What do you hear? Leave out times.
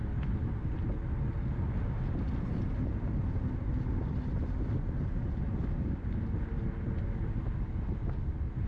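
Steady wind rumble on the microphone and tyre noise from an e-bike riding along a path.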